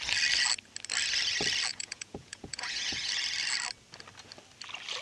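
Spinning reel being cranked in three bursts of about a second each, with light clicks between them, as a lure is worked back.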